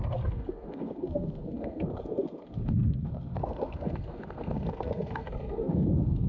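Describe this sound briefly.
Muffled underwater sound of moving water, heard from a submerged camera.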